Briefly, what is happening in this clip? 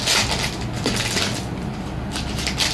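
Irregular clicks, light clinks and short rustles of hands handling jewellery pieces.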